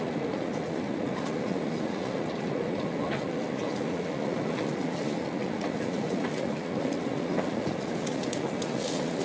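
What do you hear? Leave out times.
Steady running noise of an E2 series Shinkansen train heard inside the passenger cabin.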